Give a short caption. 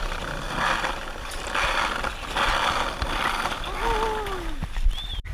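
Skateboard wheels rolling over rough asphalt, with sharp clacks of the board's tail and deck hitting the ground.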